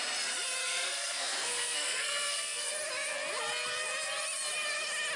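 Several 1/8-scale nitro RC racing cars' small glow engines running at high revs together. Their overlapping high-pitched whines rise and fall over and over as the cars accelerate and lift off around the track.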